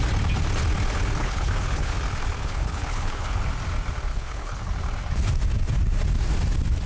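Boat motor running under way, with heavy wind rumble on the microphone and choppy water rushing past; it gets louder about five seconds in.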